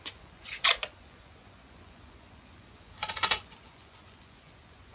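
Adhesive tape pulled off the roll in two short crackling rips, one about a second in and a longer one about three seconds in.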